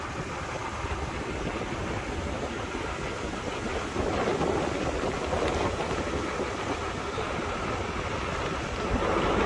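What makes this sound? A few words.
boat engine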